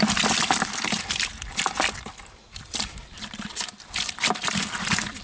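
A hand rummaging through a bucket of live, wet fish, mostly climbing perch and snakeheads, with an irregular mix of wet slaps, rustles and crackles as the fish shift and flap.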